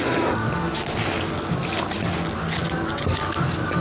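Glossy trading cards being slid off one stack and onto another by hand: soft scattered clicks and paper rustles, with a sharper tap near the end.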